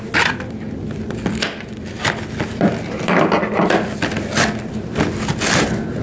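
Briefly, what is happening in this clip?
Plastic toy packaging being crinkled and pulled at by hand to tear it open: irregular crackles and sharp snaps.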